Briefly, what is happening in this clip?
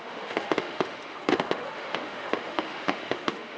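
Fireworks display.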